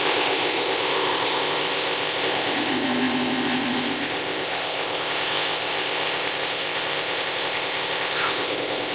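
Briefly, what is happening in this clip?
Vacuum cleaner motor running steadily with a high whine. Its pitch shifts slightly a few times as the nozzle is moved between a bucket of water and the fabric upholstery.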